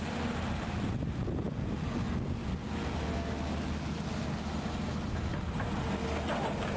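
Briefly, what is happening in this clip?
Volvo EC210B excavator's diesel engine running steadily under load as it digs and moves wet mud with its bucket, with a high whine coming and going above the engine note.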